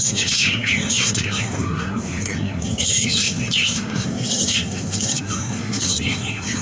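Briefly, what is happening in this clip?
Budgerigars chirping and squawking in a fast, continuous chatter of short calls, over a steady low hum.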